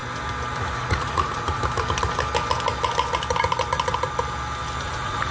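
KitchenAid Classic stand mixer's motor running with a steady hum as its flat beater works a thick cream cheese and artichoke mixture. A quick run of sharp clicks and taps, about six a second, comes from about one and a half to four and a half seconds in.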